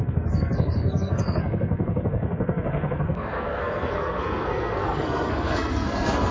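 Helicopter rotor beating in rapid, even pulses, with a few short high chirps about half a second in. About three seconds in, the sound switches abruptly to a steady rushing aircraft engine noise that slowly swells.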